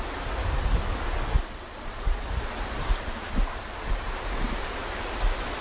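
Shallow rocky stream rushing and splashing over stones, a steady rushing noise, with wind buffeting the microphone in uneven low rumbles.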